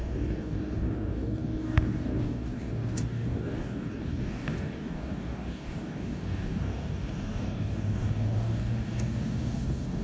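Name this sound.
boat engine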